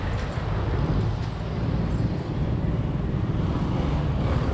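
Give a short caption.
Motorcycle engine running at low speed in slow city traffic, mixed with road noise and the engines of the surrounding cars, vans and motorbikes.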